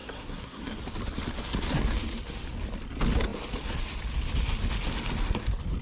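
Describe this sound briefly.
Mountain bike descending a rough dirt trail.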